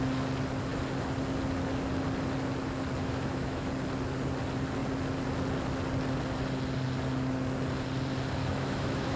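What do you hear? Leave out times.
Electric motor and propeller of a radio-controlled Pitts Special model running steadily in flight, with wind rushing over the onboard camera.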